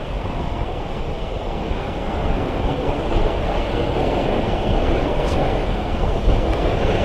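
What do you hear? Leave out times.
Wind rushing over the microphone of an action camera during a tandem paraglider flight.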